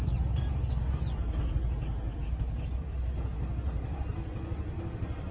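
Low, steady engine rumble from vehicles on a dirt road, a truck hauling an excavator and a motorcycle pulling away after it, fading slightly as they move off. A few faint high chirps sound above it.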